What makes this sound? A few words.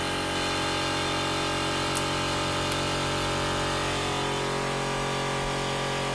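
power tool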